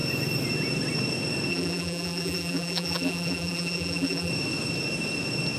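A steady high-pitched insect drone, holding one pitch with overtones and never breaking, over a low outdoor rumble. There is a faint click about two and a half seconds in.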